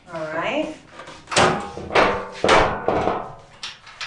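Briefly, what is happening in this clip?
Irregular knocks and clacks, a dozen or so sharp hits, as a UTV door and its plastic panel are handled and pressed into place.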